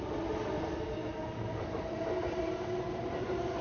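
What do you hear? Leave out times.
Keihin-Tohoku Line E233-1000 series electric train passing close by: several motor tones climb slowly as it gains speed, over the rumble of its wheels on the rails.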